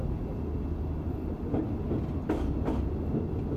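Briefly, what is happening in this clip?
SNCF X72500 diesel railcar running along the line, heard from inside its driving cab: a steady diesel drone and rumble of wheels on rail, with occasional sharp clicks.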